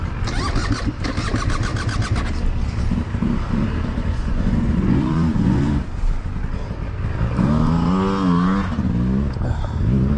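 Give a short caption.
Dirt bike engines running at low revs, with the engine note swelling and falling briefly a few times.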